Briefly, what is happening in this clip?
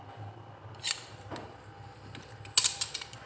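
Japanese tailor's shears being handled, their blades clicking.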